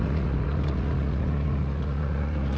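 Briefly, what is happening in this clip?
Honda Ruckus scooter's 49cc four-stroke single-cylinder engine running at a steady, even pitch as it is ridden over rough grassy ground.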